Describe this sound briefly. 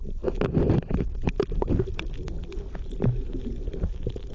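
Muffled low rumble and sloshing of seawater heard through a camera microphone held underwater, with many scattered small clicks and knocks.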